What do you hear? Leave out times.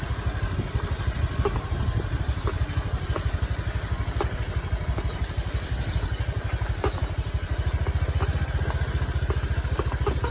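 A vehicle engine running steadily at low revs, with scattered light rattles and knocks.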